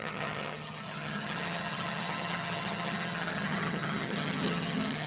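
Tata lorry's diesel engine running, its pitch stepping up about a second in and wavering near the end as it is revved, then cutting off suddenly.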